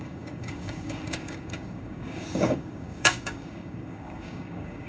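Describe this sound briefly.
Light, irregular metallic clicks and taps as steel bolts are turned by hand into the threaded holes of a salon chair's metal base plate.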